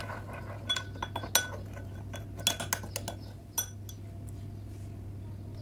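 Metal spoon stirring oil and spices in a small glass bowl, clinking against the glass in quick runs of light taps, with a last single clink about three and a half seconds in.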